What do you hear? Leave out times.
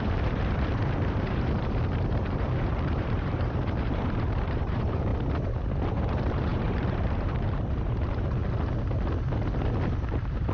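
Triumph 900cc motorcycle running at riding speed, its engine mixed with a steady, loud rush of wind on the microphone.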